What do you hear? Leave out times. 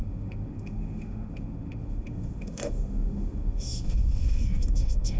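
Car engine and road noise heard inside the cabin as the car pulls away and picks up speed.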